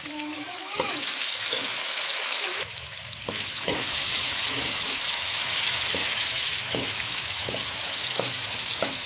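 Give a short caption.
Sliced onions, tomato and green chillies frying in hot oil in a metal pan.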